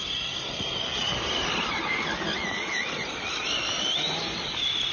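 Radio-controlled truck's motor whining at high speed, its pitch wavering, dipping and rising again with the throttle, over the hiss of its wheels spinning and sliding through snow.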